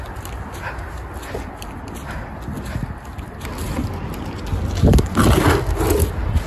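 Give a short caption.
Footsteps crunching in fresh snow, a person walking in slide sandals.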